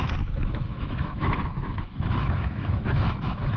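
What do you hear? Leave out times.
Wind buffeting the camera's microphone as a low, uneven rumble, with scattered knocks and rustles from handling the rod and moving about the kayak.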